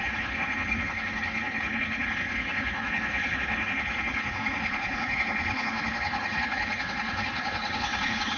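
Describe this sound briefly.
HO-scale model freight train running past, pulled by two diesel locomotives: a steady hum with a high whine.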